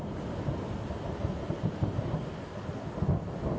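Thunder rumbling over steady rain. The rumble swells just as it begins and keeps rolling in repeated surges.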